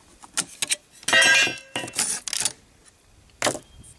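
AK-47 receiver dust cover being unlatched and lifted off by hand: a few light metallic clicks, a longer metal-on-metal scrape with a faint ring about one and a half seconds in, and a sharp clack near the end.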